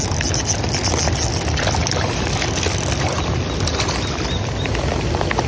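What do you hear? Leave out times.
Steady rain pattering on a pond's surface, with a few scattered sharp ticks.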